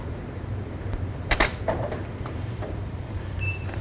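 Camera shutter release clicking as the shot is taken with the studio flash: two sharp clicks about half a second apart, the second louder. A short high beep sounds near the end.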